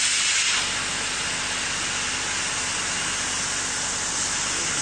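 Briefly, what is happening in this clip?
Plasma cutter torch on a CNC table cutting steel plate.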